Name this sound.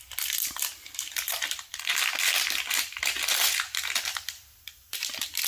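plastic packaging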